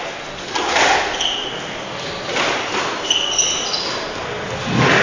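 Squash ball struck by rackets and hitting the court walls during a rally, each hit echoing in the hall, about one every second or so, the loudest near the end. Short squeaks of court shoes on the wooden floor come between the hits.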